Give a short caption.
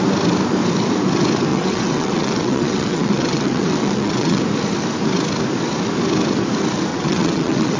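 A grey domestic cat purring steadily while its head is stroked. The purr is faint and rises and falls in an even rhythm.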